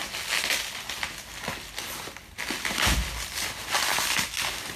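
Plastic bubble wrap crinkling and crackling irregularly as hands pull open a bubble-wrapped package, with a louder bump about two and a half seconds in.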